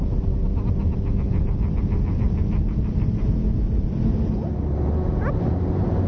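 Suzuki GSX-R1000 sportbike's inline-four engine running at a steady cruise, heard from the rider's helmet with wind and road rush.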